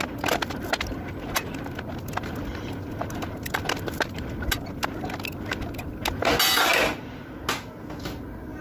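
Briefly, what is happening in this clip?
Small hard clicks and taps of tools and parts being handled on a workbench during hand soldering of push-button switches onto a circuit board.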